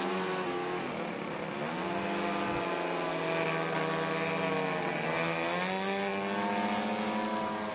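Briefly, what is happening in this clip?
50cc gasoline two-stroke engine of a Yak 54 RC aerobatic plane running in flight.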